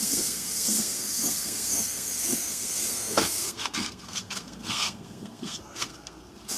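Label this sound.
spray can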